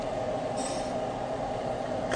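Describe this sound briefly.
Stirring and scraping a spiced vegetable-and-paneer biryani masala in a cooking pot.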